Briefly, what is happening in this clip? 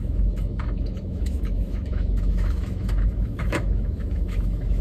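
Scattered clicks and crackles of a clear plastic sushi takeout tray and wooden chopsticks being handled, with quiet chewing, over a steady low rumble of the car's cabin.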